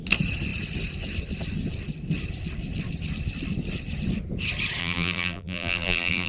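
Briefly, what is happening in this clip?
Spinning reel being cranked.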